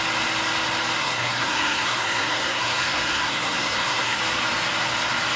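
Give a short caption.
Metal lathe running steadily while a carbide-insert tool takes a light cut on the outside diameter of a brass feed nut: an even mechanical hum with a steady whine and hiss.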